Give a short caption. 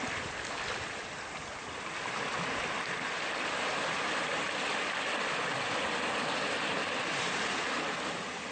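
Small waves breaking and washing up a sandy beach, swelling and ebbing.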